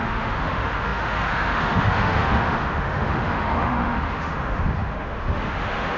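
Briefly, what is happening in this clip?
City street traffic: cars passing with a steady noise of tyres and engines that swells as vehicles go by.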